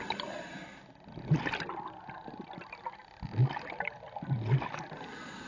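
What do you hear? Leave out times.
Scuba diver breathing through a regulator underwater.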